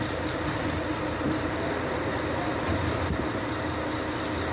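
Metal gearbox parts, a synchro ring and gears, clinking as they are handled and set down, with a few light clicks and one sharper knock about three seconds in, over a steady background hum.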